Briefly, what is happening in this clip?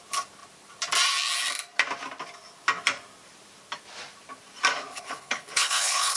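Plastic cable tie pulled tight through its ratchet head in several short rasping pulls, with small clicks and knocks of handling between them.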